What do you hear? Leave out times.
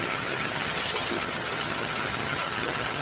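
Steady rain falling.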